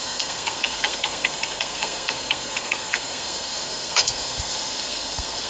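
Computer keyboard typing: a quick, uneven run of key clicks for about three seconds, then after a short pause one louder keystroke, the Enter key, which runs the command.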